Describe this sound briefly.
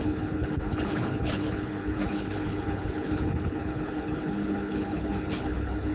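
Juki industrial sewing machine running: a steady motor hum.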